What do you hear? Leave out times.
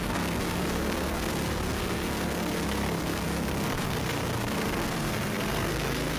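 Go-kart engine running hard under racing load, loud and continuous, its revs rising and falling gently as the kart goes through corners, with a dense rush of noise over it.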